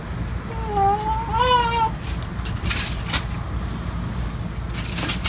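A cat meowing three times in short, faint mews that bend up and down in pitch, the third the longest and loudest.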